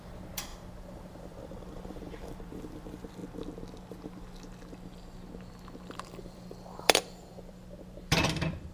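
Coffee poured from a stovetop moka pot into a ceramic bowl, a steady pouring trickle through the middle. Near the end come two sharp metal knocks, the louder first, then a short clatter, the loudest sounds here.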